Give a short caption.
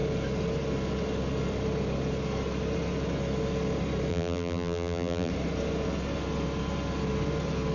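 Case JXU 105 tractor's diesel engine running steadily under load while pulling a disc harrow through grass, heard from the tractor.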